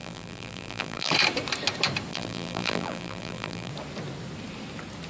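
Rabbit drinking from the metal drinking tube of a hanging water bottle: a quick run of clicks and rattles as its tongue works the tube's ball valve. The loudest clicks come about half a second in, with a few more over the next two seconds.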